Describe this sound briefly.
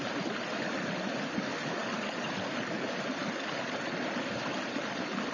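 Shallow stream rushing over rocks, a steady, unbroken sound of running water.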